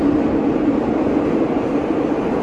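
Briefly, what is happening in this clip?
New York City Subway R188 car running between stations, heard from inside the car.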